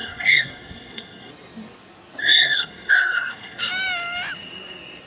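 Lutino cockatiel whistling: two quick short notes near the start, then louder notes that swoop up and down around the middle, ending on a longer held note a little before the end.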